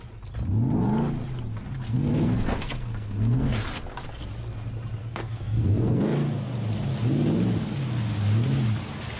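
Toyota Land Cruiser 100-series V8 revving up and falling back about six times as it works through a muddy rut.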